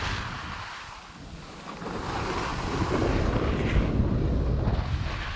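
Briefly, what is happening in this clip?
Wind rushing over the microphone of an action camera carried by a snowboarder riding down a groomed run, mixed with the hiss of snowboard edges scraping over packed snow.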